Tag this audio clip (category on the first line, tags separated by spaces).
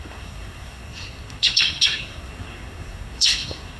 Soundscapes > Nature
nature cows farm rooster birds field-recording countryside